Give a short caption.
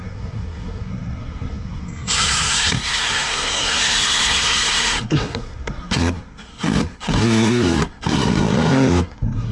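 Cordless drill/driver running in several short bursts as it drives screws to fasten conduit straps to a soffit, its motor pitch falling and rising with the trigger.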